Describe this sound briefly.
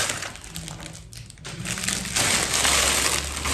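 Clear plastic packaging crinkling and crackling as it is handled and pulled open.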